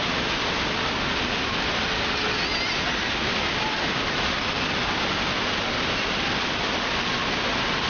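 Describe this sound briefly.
Steady rush of falling water at a waterpark, even and unbroken, with faint distant voices under it.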